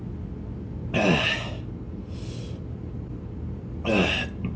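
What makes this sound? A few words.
cough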